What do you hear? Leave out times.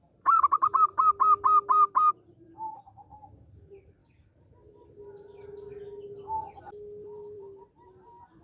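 Zebra dove (perkutut) singing.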